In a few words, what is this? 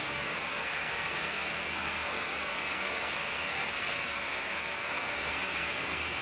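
hammer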